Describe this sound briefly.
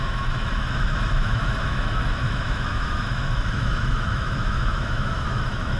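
Steady in-flight noise inside the cockpit of an ASK 14 motor glider: a low rumble with a rushing hiss of air over the canopy.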